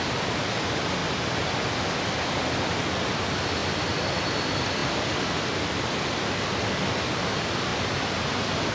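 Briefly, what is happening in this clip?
Steady, even rushing noise of outdoor ambience, with no distinct events, bell or train sound in it.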